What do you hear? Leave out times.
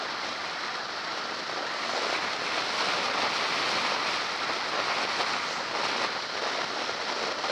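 Wind rushing over a head-mounted action camera's microphone on a moving bicycle: a steady roar of noise with several louder gusts.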